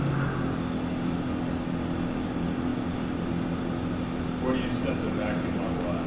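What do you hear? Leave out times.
Becker oil-lubricated rotary vane vacuum pump on a variable-frequency drive starting up: its motor hum rises in pitch.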